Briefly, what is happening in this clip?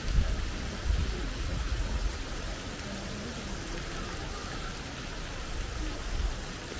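Steady, rain-like hiss of thin water jets splashing into a garden pond.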